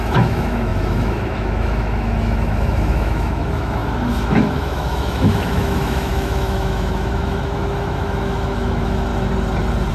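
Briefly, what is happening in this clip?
Sumitomo S265 long-reach excavator's diesel engine running steadily under hydraulic load through a dig, swing and dump cycle.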